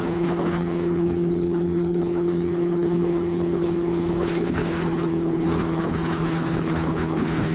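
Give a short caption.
Honda Rebel cafe racer motorcycle engine running at an unchanging pitch while cruising at steady speed, with a broad rush of wind and road noise over it.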